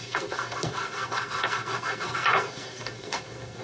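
Hand rubbing back and forth over a flexible fridge magnet sheet in uneven scraping strokes, wiping off its magnetized stripe pattern. One stroke about two and a half seconds in is louder than the rest.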